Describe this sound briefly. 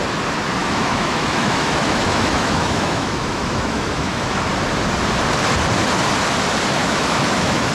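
Sea waves breaking and washing up a beach: a continuous rush that swells now and then.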